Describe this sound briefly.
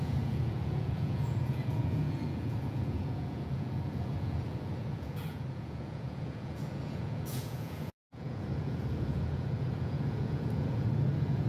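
Cabin sound of a MAN NL323F city bus accelerating under a kickdown, its six-cylinder diesel running loud and hard.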